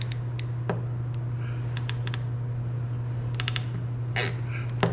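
Hand crimping tool clicking in short groups of quick clicks as it is closed onto an open-barrel crimp terminal, over a steady low hum.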